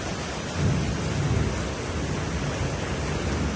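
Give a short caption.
Steady rain with a low roll of thunder, a storm recording used as a track's intro.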